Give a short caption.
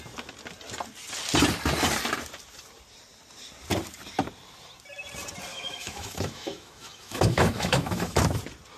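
Knocks, rustling and footsteps as junk is handled and carried out by hand.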